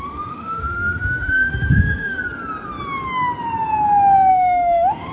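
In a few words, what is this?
siren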